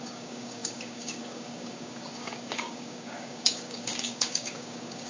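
Wet mouth sounds of eating crab meat: chewing, lip-smacking and finger-sucking, with sharp clicks and crackles of crab shell being picked apart by hand, more frequent in the second half. A steady low hum runs underneath.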